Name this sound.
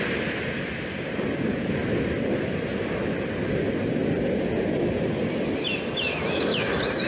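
wind noise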